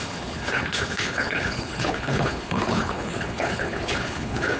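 Irregular clicks, taps and light knocks of metal parts and hardware being handled while a steel exercise bench is put together, about a dozen sharp ones over a few seconds.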